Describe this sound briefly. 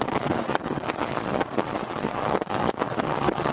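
Vehicle moving at highway speed.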